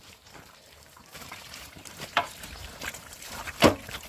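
A metal wheelbarrow loaded with hollow concrete blocks being pushed over rough, stony ground: scuffing and rattling with a couple of sharp knocks, the loudest near the end.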